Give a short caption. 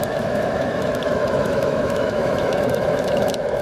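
Powerful propane burner running steadily under a stainless steel pot.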